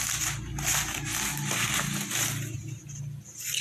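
Plastic fish-shipping bags, tied and filled with water, crinkling and rustling as they are handled. The rustle dies away after about two and a half seconds, and a low steady hum runs underneath.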